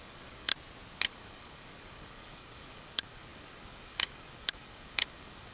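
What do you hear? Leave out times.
Computer mouse clicking.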